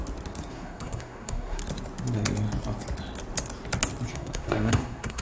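Typing on a computer keyboard: a run of irregular key clicks as a few words are typed.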